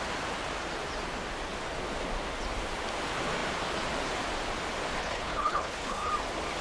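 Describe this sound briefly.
Ocean waves breaking and washing on the shore: a steady surf wash that slowly swells and eases.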